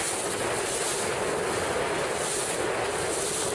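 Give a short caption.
Wind buffeting the microphone in gusts over the rush of waves and spray on a choppy sea, with a steady engine hum from a motorboat underneath.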